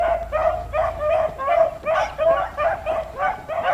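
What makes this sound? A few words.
dog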